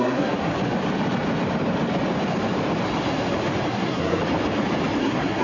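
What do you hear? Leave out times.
Freight train cars, tank cars and boxcars, rolling past close by: a loud, steady rumble of steel wheels on the rails.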